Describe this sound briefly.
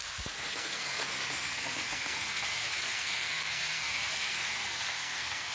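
Jouef model train with a 231 K steam locomotive model running on the layout's track: a steady whirring, rattling hiss of motor and wheels on rails.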